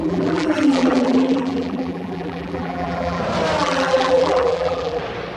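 Two racing cars passing at speed one after the other, each engine note swelling and then dropping in pitch as it goes by, the first about half a second in and the second near the end.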